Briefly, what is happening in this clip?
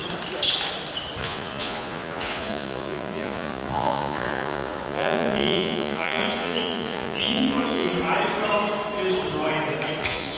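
Table tennis balls clicking against bats and tables in a sports hall.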